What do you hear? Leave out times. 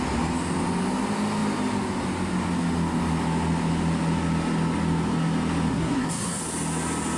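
Class 165 diesel multiple unit pulling out of a station, its underfloor diesel engines running under power.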